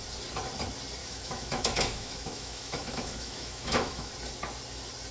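A few sharp clicks and knocks of kitchen utensils being handled at the counter, two close together about two seconds in and another near four seconds, over a low steady hum.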